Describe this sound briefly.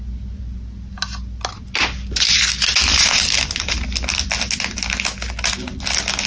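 Small plastic bags of diamond-painting drills crinkling and rustling as they are handled, with a few light clicks and taps.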